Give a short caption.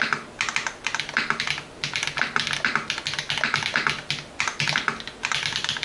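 Iron165 R2 mechanical keyboard being typed on fast and continuously. It has paper-modded Feker Holy Panda tactile switches lubed with 205g0, GMK keycaps, an aluminium plate and no case foam.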